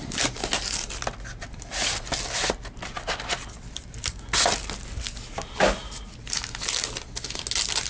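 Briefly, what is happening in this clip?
Foil wrapper of a 2019 Origins Football trading-card pack being torn open and crinkled by hand.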